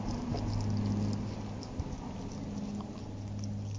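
Corgi puppy gnawing and licking a raw chicken leg: faint wet clicks and smacks, with one small knock about two seconds in, over a steady low hum.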